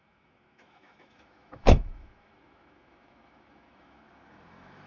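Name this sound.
car door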